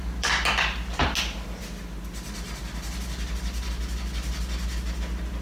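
Felt-tip markers being handled, with a few short clicks and scrapes a little under half a second in and again about a second in. Then a marker tip faintly scratches across paper as leaves are coloured in, over a steady low hum.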